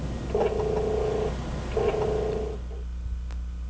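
Apple IIGS floppy disk drive reading the disk in two faint bursts of about a second each while files are extracted from it.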